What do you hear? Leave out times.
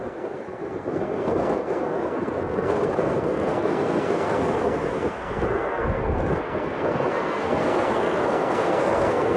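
Jet noise from an Airbus A380-861's four Engine Alliance GP7200 turbofans on final approach.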